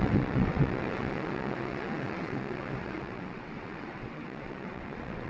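Rough open sea rushing and breaking along the hull of a wooden Viking longship under sail, with strong wind. Gusts buffet the microphone in the first second.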